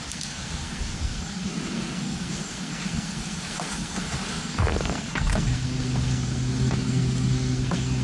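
A few faint clicks and a knock, then an electric trolling motor's steady low hum starting about five and a half seconds in.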